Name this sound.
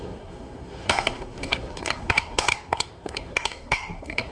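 mixing bowl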